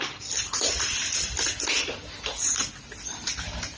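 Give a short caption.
Irregular short rustles and crinkles of folded dong leaves being handled, with rice being scooped by hand from a plastic bowl.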